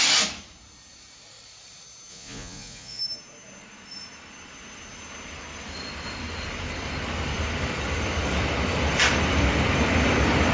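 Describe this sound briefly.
An EN57 electric multiple unit arriving and braking to a stop.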